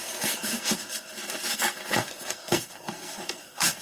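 Handling noise as a foam RC-plane wing is lifted out of its polystyrene packing tray: a string of light knocks and clicks with rubbing between, the sharpest knock near the end.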